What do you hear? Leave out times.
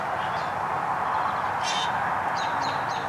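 Outdoor ambience.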